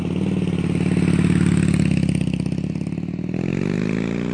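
Motorcycle engine running with an even beat, growing louder about two seconds in, then rising steadily in pitch near the end as it revs up.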